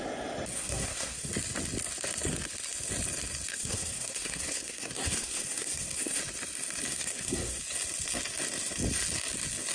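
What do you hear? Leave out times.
Wagyu beef steak sizzling and crackling on a mesh grill over a butane cassette gas burner, fat dripping into the flame and popping irregularly.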